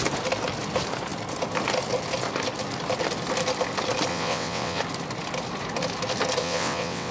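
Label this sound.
ice dispenser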